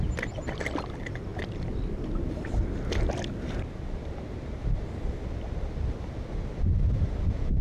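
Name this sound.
wind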